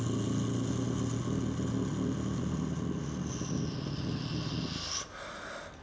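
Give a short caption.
A person imitating a truck engine with the mouth, a low growling "brrr" held in long breaths.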